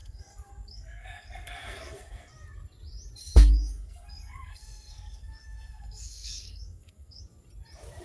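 Small birds chirping, short high chirps repeating about twice a second, with a single loud, sharp thump about three and a half seconds in and some rustling.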